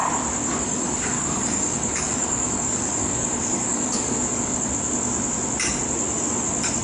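Crickets trilling steadily at night, one unbroken high-pitched trill over a low steady background noise, with a few short faint clicks about every second or two.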